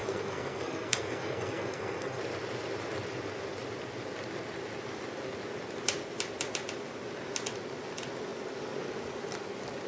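OO gauge model diesel locomotive running on DC power, its electric motor and gears giving a steady whirring hum as it hauls hopper wagons. Sharp clicks from the wheels on the track break through now and then, with a quick cluster of them about six seconds in.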